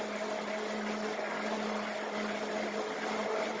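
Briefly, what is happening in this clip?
Stick blender mixing soap batter.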